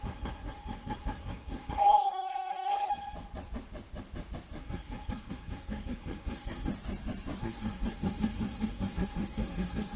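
Steam tank engine L150 working a train of coaches, its exhaust beating in a fast even rhythm that grows louder near the end as it draws close. About one and a half seconds in it gives one steady whistle blast lasting over a second, the loudest sound.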